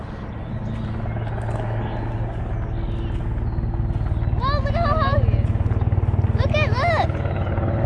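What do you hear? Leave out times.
Helicopter flying overhead.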